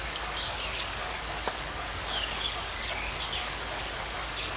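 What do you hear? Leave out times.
Small birds chirping over a steady rain-like hiss: many short rising and falling chirps.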